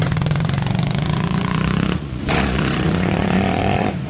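Royal Enfield Thunderbird's single-cylinder engine running through a custom exhaust, revving, with a short break about two seconds in.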